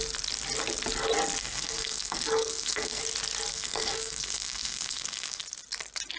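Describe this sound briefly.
Butter and olive oil sizzling and crackling in a cast iron skillet, a steady patter of small pops.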